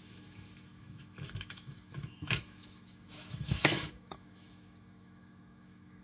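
Handling noise as a circuit board is released from a spring-loaded PCB holder: scattered small clicks and rustles, with the loudest clatter about three and a half seconds in. A faint steady hum sits underneath.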